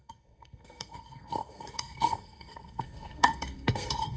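A ladle stirring thick rice-and-lentil pongal in a brass pot, scraping and clinking against the pot's sides. It starts faint after about a second and grows louder, with the sharpest knocks near the end.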